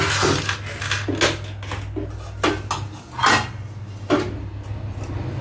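A cabinet door scraping open, then stainless steel pans knocking against each other and a metal pan rack as they are lifted out, in several sharp clanks with the loudest a little past the middle.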